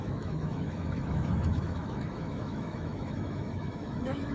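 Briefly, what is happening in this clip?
Steady road and engine noise heard from inside a moving car's cabin: a continuous low rumble of tyres and engine while driving.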